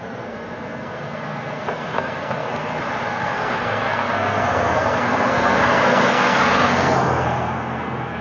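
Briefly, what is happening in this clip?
Road traffic.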